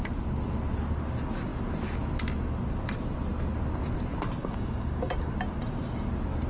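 Metal camping cookware being unpacked and handled on a wooden table: a few light clinks and knocks, the sharpest about four and a half seconds in, over a steady low hum.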